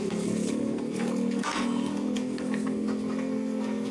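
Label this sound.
pigeon handling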